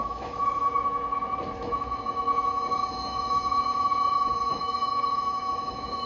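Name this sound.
train wheels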